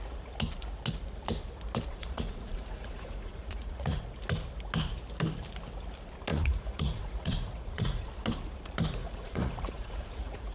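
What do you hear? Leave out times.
A small axe chopping into the wood of a tree stump.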